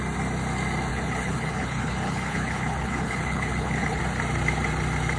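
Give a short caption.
Walk-behind gas snowblower engine running steadily under load as it throws snow.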